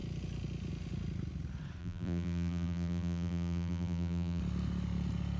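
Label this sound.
dirt bike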